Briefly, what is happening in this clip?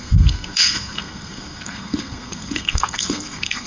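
A person chewing food close to the microphone, with many small, quick mouth clicks.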